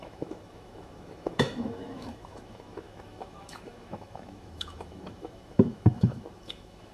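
Close-up wet, sticky clicks and squelches as a spoon lifts a sauce-coated balut and hot sauce is squeezed from a plastic squeeze bottle over it. A sharper click comes about one and a half seconds in, and a cluster of louder ones near the end.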